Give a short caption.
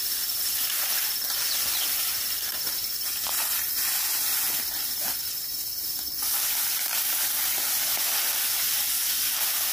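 Dry ripe rice stalks rustling and crackling as they are cut by hand and gathered into bundles. There are short sharp snaps throughout.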